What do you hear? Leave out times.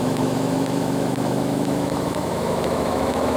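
Motorcycle engine running under way, heard from the bike.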